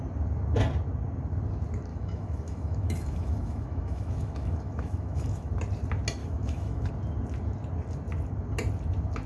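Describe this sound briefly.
Wooden chopsticks and a metal fork mixing marinated minced pork in a ceramic bowl: irregular clicks and taps of the utensils against the bowl with soft squishing of the meat, over a steady low hum.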